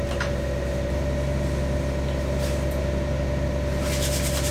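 A trawler yacht's single inboard diesel engine running steadily at cruising revs, a constant low drone with a steady mid-pitched tone over it.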